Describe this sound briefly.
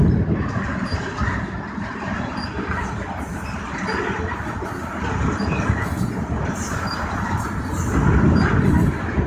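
Tank cars of a freight train rolling past a grade crossing: a steady rumble of steel wheels on rail that swells and fades as the cars' trucks go by.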